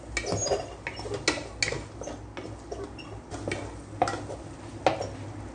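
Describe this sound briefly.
Wooden spatula stirring garlic and sliced onion in hot oil in a rice cooker's inner pot, knocking and scraping against the pot in frequent irregular taps, over a faint sizzle and a steady low hum.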